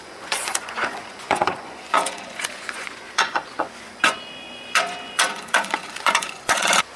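Hammer knocking on an old steel crosscut saw clamped to a bench, around a dozen irregular blows, some with a brief metallic ring. The loudest blow comes near the end. The blows are struck where the wooden handle joins the blade, to separate the handle from the blade.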